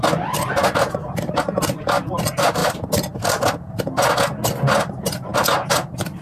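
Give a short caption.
Metal kitchen tongs clicking and pieces of crisp toasted bread clattering into a glass jar: a steady run of small clinks, taps and scrapes.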